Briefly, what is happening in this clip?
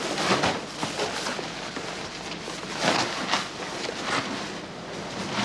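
Fabric car cover rustling and swishing as it is pulled and dragged off a car, in irregular bursts.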